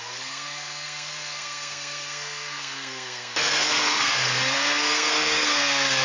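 Gas-powered handheld concrete cut-off saw (a water-fed wet saw) running at high speed as it cuts into a concrete block foundation wall, the engine note wavering slightly. About three and a half seconds in it becomes suddenly much louder and harsher, with a gritty hiss over the engine.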